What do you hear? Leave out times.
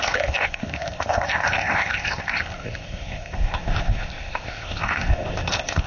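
A camera plunged under the surface of a lake.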